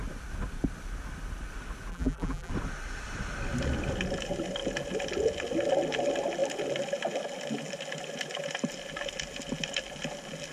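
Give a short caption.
Muffled underwater sound through a camera housing, with a steady hum and a scuba diver's exhaled regulator bubbles coming in a few deep surges.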